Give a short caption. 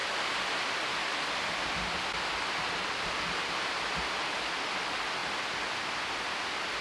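Super heavy, typhoon-type rain pouring down.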